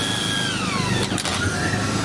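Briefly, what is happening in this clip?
Power drill driving screws to fix steel brackets to a timber post, over the steady run of a small generator.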